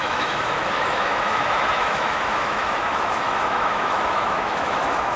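Steady mechanical drone with a constant mid-pitched hum, unchanging throughout.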